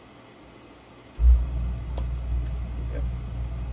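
A low, steady rumble starts suddenly about one and a half seconds in, with a brief loud jolt at its onset, and keeps going; a couple of faint light taps sound over it.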